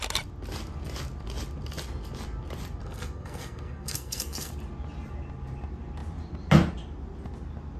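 A run of light, sharp clicks, about two or three a second, with a denser cluster about four seconds in and one heavier knock near the end.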